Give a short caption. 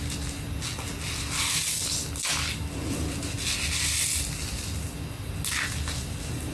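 A slime-soaked foam sponge squeezed by hand: wet squelching and crackling in two longer swells, with three sharp pops.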